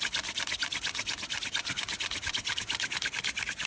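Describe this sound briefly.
Hand-drill friction fire: a grass-tree (Xanthorrhoea) spindle spun back and forth between the palms, grinding in a hibiscus hearth board to build an ember.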